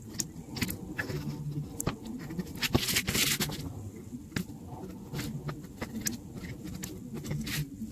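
X-Acto craft knife blade cutting through a sticker sheet on a plastic cutting board: a quick, irregular run of small clicks and scratches, with a longer scraping stretch about three seconds in.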